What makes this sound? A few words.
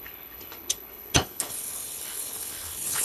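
welding torch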